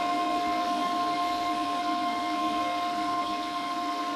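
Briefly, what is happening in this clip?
Self-emptying base station of a Light 'n' Easy robot vacuum.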